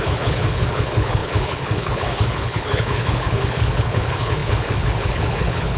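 Several diesel tractors idling together, a steady low rumble.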